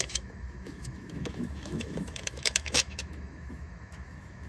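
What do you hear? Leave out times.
Irregular small metallic clicks and clinks of a hand tool working out the bolts that hold a Toyota 3VZ-E V6's distributor cap.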